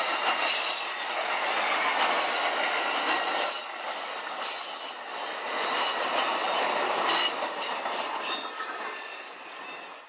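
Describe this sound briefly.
Amtrak passenger train's locomotive horn sounding two long blasts, a chord of several notes.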